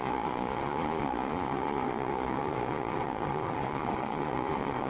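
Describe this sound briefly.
Running sound of an E217 series electric multiple unit heard inside a MoHa E216-2000 motor car: traction motor hum and wheels on the rails in a steady drone while the train runs along.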